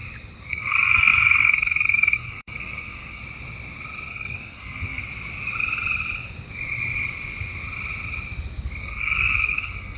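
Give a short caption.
A chorus of frogs calling from a pond.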